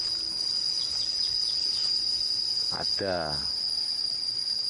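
Insects shrilling in one steady high-pitched tone, with a few faint short falling chirps between one and two seconds in.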